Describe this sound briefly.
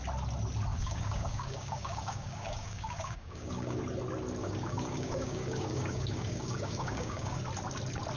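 Steady rushing background noise like running water, with a low hum and a faint high steady tone.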